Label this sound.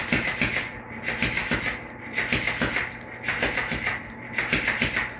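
cat toy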